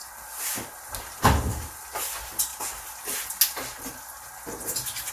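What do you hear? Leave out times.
Egg-coated bread frying in oil in a pan, with scattered crackles and pops.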